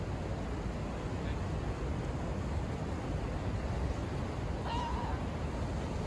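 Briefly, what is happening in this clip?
Steady roar of rushing water from Niagara Falls.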